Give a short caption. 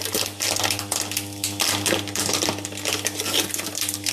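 Plastic bag of popcorn kernels crinkling and rustling as hands handle and open it, with irregular sharp crackles, over a steady low hum.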